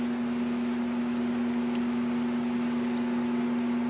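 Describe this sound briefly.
Steady motor hum at a constant, unchanging pitch.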